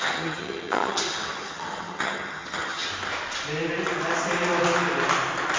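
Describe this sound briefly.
Table tennis rallies: the ball clicks back and forth off the bats and the table.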